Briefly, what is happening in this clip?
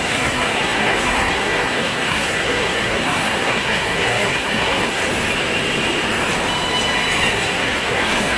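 Steady background hubbub with faint, indistinct voices in a large indoor space.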